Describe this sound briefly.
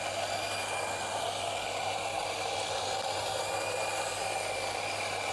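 Electric on-demand espresso grinder grinding coffee beans straight into a portafilter on a timed dose. The motor and burrs run steadily with a constant hum and whine.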